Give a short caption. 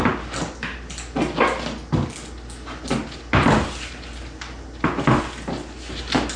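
A plastic front lip spoiler being fitted onto a Toyota AE86 front bumper: irregular knocks, clicks and scrapes as the parts are handled and pressed together, over a steady low hum.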